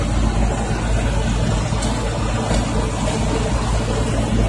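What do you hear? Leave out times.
Steady diesel engine running from a steel-drum road roller close by, mixed with a tanker truck's engine alongside it.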